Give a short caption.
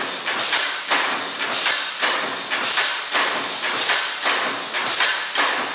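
YCH-6000B card hot stamping machine running.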